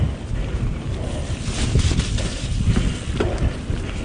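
Wind rushing over the microphone as a Vitus Sentier hardtail mountain bike rides fast down a wet dirt trail, with tyre noise and a few sharp knocks and rattles from the bike over the rough ground about two and three and a half seconds in.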